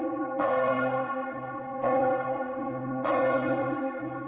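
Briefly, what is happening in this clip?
A church's great bell swinging in full peal, heard close up inside the belfry.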